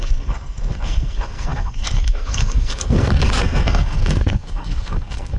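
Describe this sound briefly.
A tracking dog running through grass and brush, heard from a camera strapped to its back.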